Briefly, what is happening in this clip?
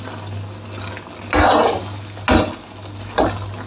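Metal spoon scraping and clanking against a metal karahi as chicken pieces and tomatoes are stirred in hot oil: six separate scraping strokes at uneven intervals.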